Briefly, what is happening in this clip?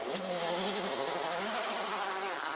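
Citroën C4 WRC rally car driven flat out on gravel: its engine revs climb and drop again and again through quick gear changes, over a hiss of tyres and loose gravel.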